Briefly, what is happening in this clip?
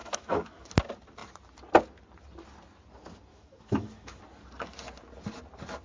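Hand digging in dry, stony soil: a metal-headed digging tool strikes and scrapes the earth in an irregular series of sharp knocks.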